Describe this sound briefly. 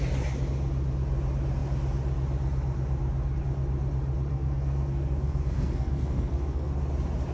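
1965 Pontiac GTO's V8 engine and exhaust running steadily.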